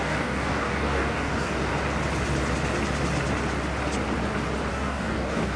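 Steady low rumble of street traffic and vehicle engines, with no distinct events.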